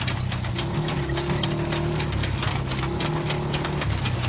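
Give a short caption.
The engine of a small towing vehicle runs steadily while it pulls a manure spreader, its speed rising and falling a little. A continuous rattle and clatter comes from the spreader's beaters flinging out manure.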